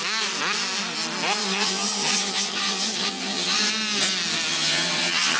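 Two-stroke 85cc motocross bikes racing, their high-pitched engines buzzing and revving up through the gears in repeated rising whines, several overlapping.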